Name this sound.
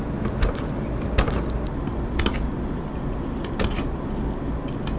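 metal handling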